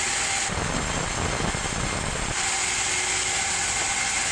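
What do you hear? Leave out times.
Sawmill band saw running while a wet petai log is fed through its blade.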